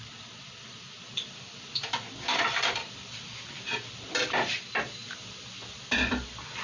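Ceramic plates clinking and clattering as they are picked up and set down, in a few bursts of sharp knocks a couple of seconds in, mid-way and near the end. Underneath is the faint sizzle of stuffed dough pastries deep-frying in a wok of hot oil.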